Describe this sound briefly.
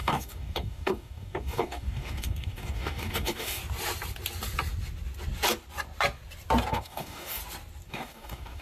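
Sheet-metal downspout sections being worked together by hand, the crimped end pushed into the next piece: the metal scrapes, rubs and clicks in irregular strokes.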